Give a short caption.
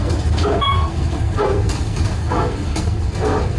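Otis traction elevator ride.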